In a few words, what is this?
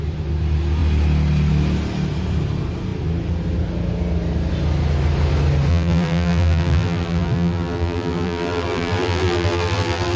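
road traffic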